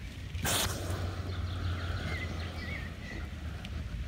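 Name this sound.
bird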